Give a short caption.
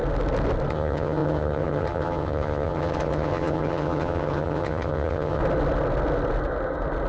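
Steady wind roar on a bike-mounted camera's microphone, with the hiss of bicycle tyres on wet tarmac while riding, and a few faint ticks.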